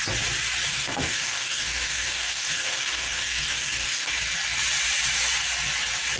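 Knife tip prying coconut meat away from its wetted shell: a few faint clicks and scrapes, over a steady hiss.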